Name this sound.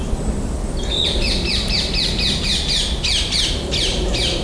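bird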